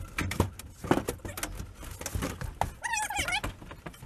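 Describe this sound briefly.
Irregular knocks, thumps and clatter of hands handling panels and tools during renovation work inside a small camper.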